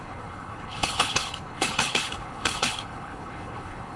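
Airsoft guns firing in three short bursts of sharp snapping shots about a second apart, with a mechanical whir under each burst.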